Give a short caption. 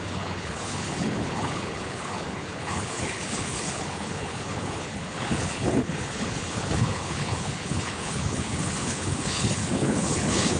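Double-stack intermodal freight train rolling past: steel wheels rumbling and clicking along the rails, with brief high-pitched wheel squeal on the curve.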